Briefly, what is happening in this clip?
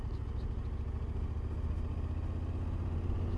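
Yamaha Ténéré 700's parallel-twin engine running at low road speed.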